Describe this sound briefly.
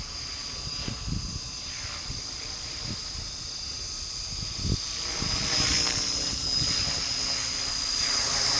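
Align T-Rex 600 radio-controlled helicopter flying overhead: a steady high whine with rotor noise.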